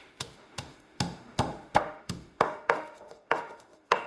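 Stone pestle pounding garlic cloves in a stone mortar: a steady run of sharp knocks, about three a second.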